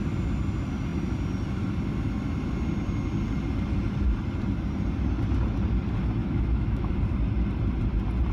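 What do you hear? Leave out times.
Cabin noise of a Boeing 737-800 landing: a steady rush of airflow and CFM56 engine noise.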